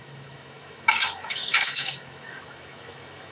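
Metal kitchen knife clinking and clattering against the tray in two short bursts, a little over half a second in.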